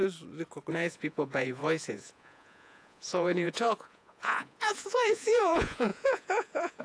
Harmony, Choma, Zambia - My Mum inspired me...
Esnart Mweemba is an artist and craftswomen, researcher and trainer from Choma Zambia and belongs to the BaTonga. We made these recordings in Esnart’s studio on her farm in Harmony (between Choma and Monze). So we had plenty of material and inspiration around us to go into detail in our conversation; and we did. Esnart shares her knowledge and experience with us, especially about traditional beadwork. She did extensive research in this field, which she gathered in interviews with elders... here she tells how she learnt her art from her mum who was blind...
14 November 2012